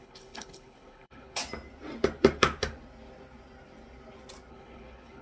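Kitchenware clattering: a quick run of about five sharp knocks in just over a second, about two seconds in.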